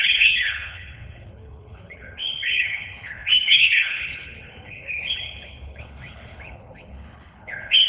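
Red-whiskered bulbul giving harsh, scratchy calls in four bouts of one to two seconds each, with short quieter gaps between them.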